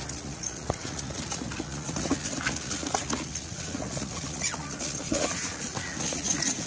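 A crowd of macaques scrabbling at and around a cardboard box of maize: irregular short scratches, taps and rustles, over a steady low background rumble.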